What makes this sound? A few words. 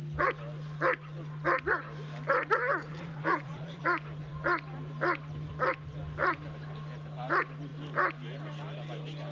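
dog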